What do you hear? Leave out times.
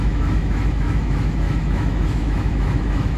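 Express train running, heard aboard an ICF passenger coach hauled by a WDG3A ALCO diesel locomotive: a steady low rumble of wheels on rails and engine that slowly grows louder.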